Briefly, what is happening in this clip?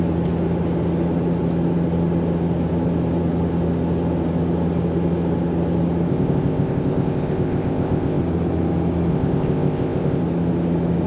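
Cabin noise of a DHC-8-Q400 turboprop in level cruise, heard from a window seat beside the propeller: the PW150A engine and six-bladed propeller give a steady drone with a constant low hum.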